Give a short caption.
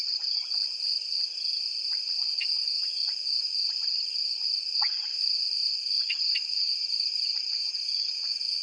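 Night chorus at a waterhole: a steady, high, fast-pulsing insect trill.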